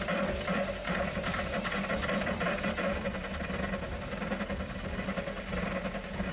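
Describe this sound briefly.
Wabeco D6000 metal lathe running while a turning tool cuts down the outside diameter of a 4140 steel disc.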